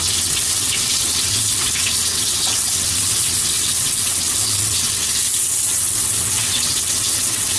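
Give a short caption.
Chicken schnitzel frying in hot oil: a steady sizzle over a low, even hum, with a few light clicks.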